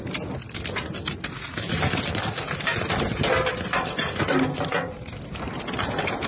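An iron bar knocking and scraping against a broken rock face, with loose stone crumbling and clattering down in many short knocks. A few low cooing calls come a little past the middle.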